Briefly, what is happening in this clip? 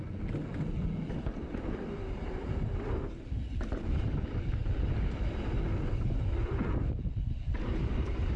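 Mountain bike riding down a dirt trail: a loud, steady rumble and rattle of tyres, chain and frame over rough ground.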